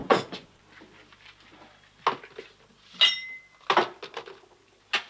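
Scattered knocks and clinks of kitchenware being handled while someone gropes about for matches in the dark, with one ringing metallic clink about two and a half seconds in.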